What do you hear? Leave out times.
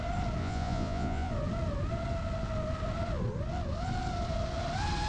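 DJI FPV drone's motors and propellers whining.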